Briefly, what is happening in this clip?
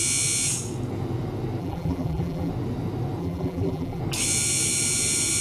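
Small water-circulating pump and ultrasonic transducer running in a plastic tank: a steady low hum with a cluster of high whining tones on top.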